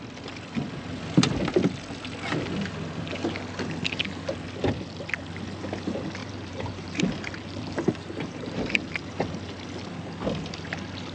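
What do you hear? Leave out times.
Water lapping and slapping against a small boat's hull, with scattered light knocks and clicks.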